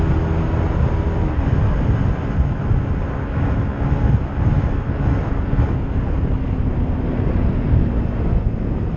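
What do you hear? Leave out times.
Yamaha motorcycle engine pulling away and shifting up through the gears.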